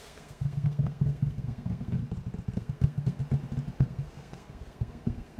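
Fabric being scratched rapidly with fingernails, a dense, low, rough scratching that starts about half a second in, with a few sharper taps near the end.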